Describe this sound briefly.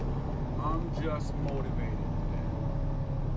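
Semi truck's diesel engine running steadily at low speed, heard from inside the cab as the truck creeps forward.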